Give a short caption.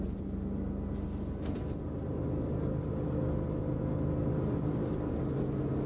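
Alexander Dennis Enviro400 MMC double-decker bus heard from on board while driving: steady engine and running noise.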